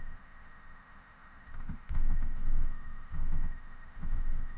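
Scattered soft clicks and low thumps of keys or buttons being pressed, mostly after about two seconds in, as a division is keyed into a calculator to get the answer.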